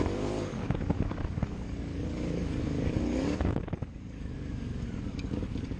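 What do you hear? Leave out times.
KTM 990 Adventure R's V-twin engine pulling hard and backing off again and again, its pitch rising and falling through the gears.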